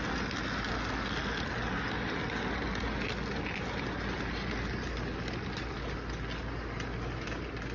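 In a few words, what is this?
model train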